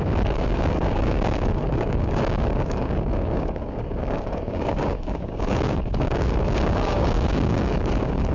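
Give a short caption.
Storm-force wind of about 40 to 45 mph blowing hard over the microphone: a loud, deep rumble of wind noise that swells and eases from gust to gust.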